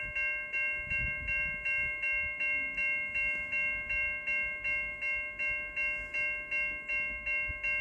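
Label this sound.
locomotive bell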